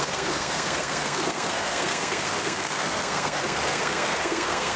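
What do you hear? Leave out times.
Rain falling steadily, a loud even hiss.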